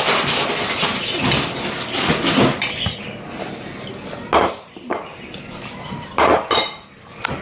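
Metal fork scraping and scooping around a bowl of noodles, then several sharp clinks of the fork against the bowl in the second half.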